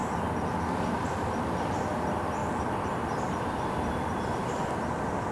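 Woodland ambience: a steady hiss with faint, high chirps repeating every fraction of a second, like an insect calling.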